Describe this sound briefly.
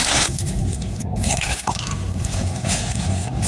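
Crinkling and tearing from hands handling food on a foil tray among plastic wrapping.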